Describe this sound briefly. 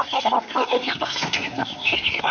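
A flock of chickens and roosters clucking as they feed on scattered grain, with many short ticks and taps throughout.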